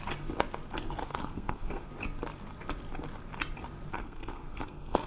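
Close-miked chewing of crispy fried chicken: irregular crunches and crackles, several a second.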